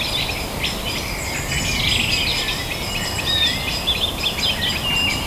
Exeter, UK - Hill Crest Devon Wildland rewilding site
This recording was made using a Zoom H4N. The recorder was positioned on the path at the top of the valley of one of the core rewilding sites of Devon Wildland. This recording is part of a series of recordings that will be taken across the landscape, Devon Wildland, to highlight the soundscape that wildlife experience and highlight any potential soundscape barriers that may effect connectivity for wildlife.